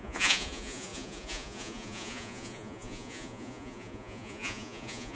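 Gloved hands and a tissue rustling against hair and skin while the head is held, with one louder brief rustle about half a second in and a few faint ticks after, over a steady low room hum.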